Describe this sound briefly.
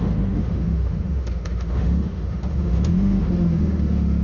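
A 1951 MG TD's four-cylinder engine running under way.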